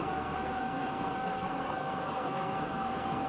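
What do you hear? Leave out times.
Rail fire-patrol vehicle running steadily along the track: constant engine and rolling noise under a strong, steady whine that creeps slightly higher in pitch.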